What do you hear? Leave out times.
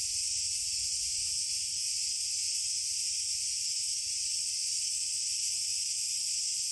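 Cicadas singing: a loud, continuous high-pitched buzz that holds steady without a break.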